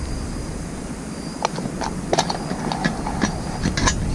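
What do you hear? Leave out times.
Low rumbling handling noise from gloves and clothing rubbing near the microphone.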